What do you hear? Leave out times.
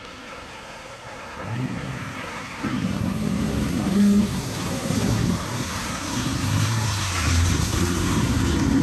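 Porsche Cayenne S's 4.5-litre V8 revving up and down as it ploughs through deep mud and water ruts, with the hiss and slap of spray and flung mud.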